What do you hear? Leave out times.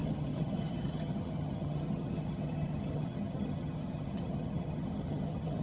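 Hand hammer striking steel on an anvil, driving a broken drill bit through a red-hot hook to punch a small nail hole.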